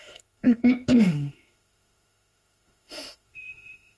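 A woman clearing her throat, three short voiced coughs about a second in, then a faint breath and a brief thin high-pitched tone near the end.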